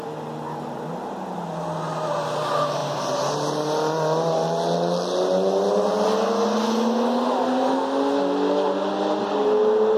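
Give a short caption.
Several race cars' engines running at once on the track, their pitches climbing slowly as they accelerate.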